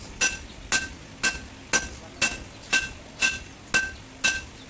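Blacksmith's hand hammer striking red-hot steel from an old power tiller blade on a steel anvil, about two even blows a second, each with a short metallic ring: hot forging of the blade.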